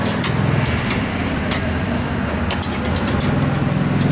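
A roll-cage bolt being tightened with a wrench: irregular sharp metallic clicks from the tool and fittings over a steady low mechanical hum that swells twice.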